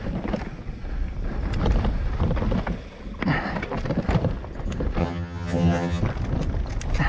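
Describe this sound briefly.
Mountain bike being ridden down a rough trail.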